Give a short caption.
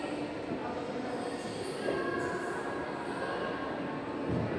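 Steady din of a busy indoor ice rink.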